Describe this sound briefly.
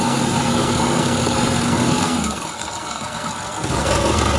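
JCB 3DX backhoe loader's four-cylinder diesel engine running steadily under load while the backhoe bucket digs into loose soil.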